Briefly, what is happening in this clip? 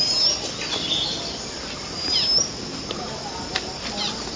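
Many wild birds chirping and calling over a steady, high-pitched drone of insects.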